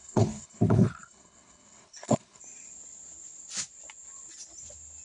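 Two loud, muffled thumps about half a second apart, followed by a faint steady high-pitched whine with a few small ticks.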